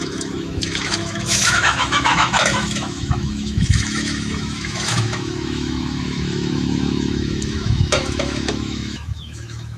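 Hands swishing and squeezing leafy greens in a basin of water, with splashy bursts about one and a half and four and a half seconds in. A steady low hum lies under it and stops near the end.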